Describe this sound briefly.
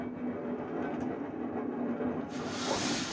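Steam hissing from a Peerless steam traction engine as its controls are worked.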